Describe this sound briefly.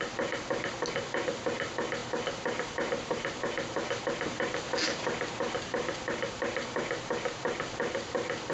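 Small model hot air engine running, its mechanism making a steady, rapid, even ticking knock.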